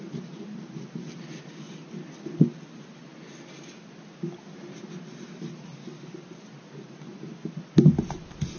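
Hands wrapping abrasive wet-and-dry paper and masking tape around a steel crankshaft journal: light rustling and handling over a steady low hum, with a sharp knock about 2.5 seconds in and a quick run of loud knocks and clicks near the end.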